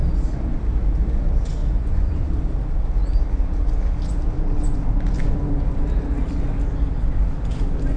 Birdsong, wind in the surrounding trees, the rumble of traffic crossing the nearby toll bridge, trains passing along the mainline to London, aircraft and a group of ramblers (Spaced pair of Sennheiser 8020s on a SD MixPre6).